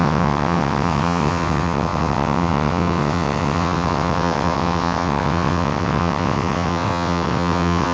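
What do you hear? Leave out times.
Steady road traffic on a city boulevard: a continuous rush of passing vehicles, with low engine hum swelling and fading as vehicles go by.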